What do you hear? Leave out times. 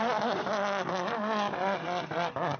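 Citroën DS3 WRC rally car's turbocharged 1.6-litre four-cylinder engine at full race pace.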